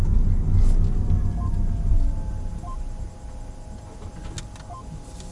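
Low rumble of a car driving, heard inside the cabin, dying down over the second half; faint steady tones come in under it.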